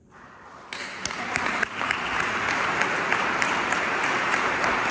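Audience applause starting right after the choir's singing stops: a few hands after a brief hush, then about a second in it breaks into full, steady clapping.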